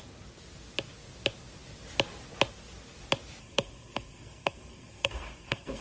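Stylus tapping and clicking on a tablet screen while writing by hand: a series of faint, irregular clicks, about two a second, coming a little quicker near the end.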